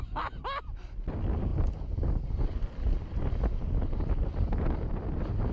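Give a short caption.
Wind buffeting the microphone and tyres rumbling over gravel as a YT mountain bike descends a trail at speed.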